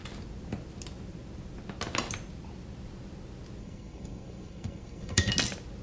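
Small metal hand tools clicking and clinking on the workbench while a cable is made up: a few light clicks, a cluster about one and a half seconds in, and a louder clinking cluster with a brief metallic ring near the end.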